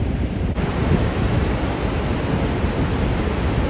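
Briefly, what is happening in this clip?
Steady, loud rush of Niagara Falls' Horseshoe Falls, heavy in the low end, with wind buffeting the microphone.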